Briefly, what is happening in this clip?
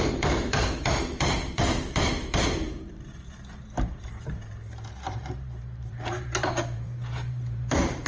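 Hammer tapping a screwdriver wedged into the split of a rusted-on bushing sleeve on a lower control arm shaft, to spread it off the shaft.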